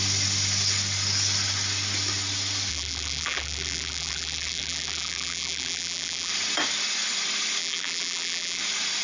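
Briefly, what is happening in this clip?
Boneless chicken thighs sizzling in hot oil and butter in a frying pan, a steady hiss.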